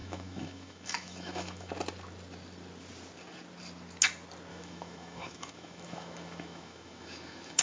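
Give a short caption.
Crushed ice being crunched and chewed in the mouth.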